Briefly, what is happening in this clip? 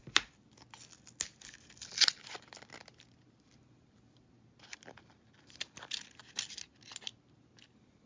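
Paper wrappers of half-dollar coin rolls being torn open and crinkled, in short bursts on and off.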